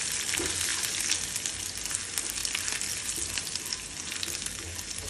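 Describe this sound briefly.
Chopped cashews and almonds frying in hot ghee in a nonstick pan: a steady crackling sizzle while a silicone spatula stirs them round.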